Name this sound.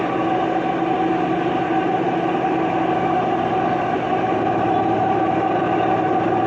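diesel locomotive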